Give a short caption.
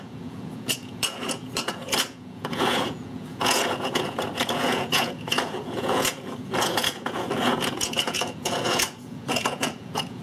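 3D-printed plastic dungeon tiles with magnetic bases clicking and clacking as they are fitted together, pulled apart and slid on a wooden tabletop: a busy, irregular run of small clicks and knocks with some scraping.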